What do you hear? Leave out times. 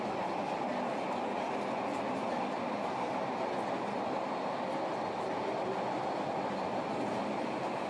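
Running noise inside a JR Kyushu 305 series electric train car moving through the subway tunnel: a steady rumble of wheels on rail with no change in speed.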